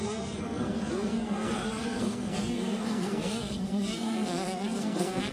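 Dirt bike engines running and revving up and down as the motocross bikes race past on the track.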